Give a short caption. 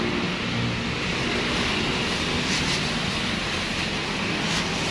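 Steady road-traffic rumble.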